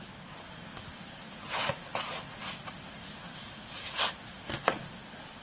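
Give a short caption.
Stiff paper calendar cards rustling and scraping as they are slid out of a slotted wooden desk-calendar stand and handled: a handful of short rustles.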